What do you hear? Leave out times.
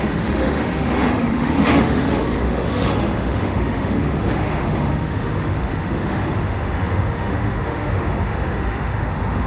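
Turbofan engines of an American Airlines Boeing 737 at takeoff thrust during the climb-out, a loud steady jet noise that fades slowly as the plane climbs away.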